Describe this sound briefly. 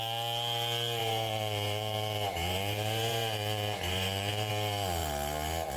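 Stihl MS 070 two-stroke chainsaw running in a cut, its engine speed falling and rising over and over as the chain bogs and recovers.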